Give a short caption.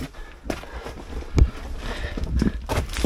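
People scrambling over loose rock and old mine timbers: scuffing footfalls and knocks at irregular intervals, with a few louder thumps, and faint voices now and then.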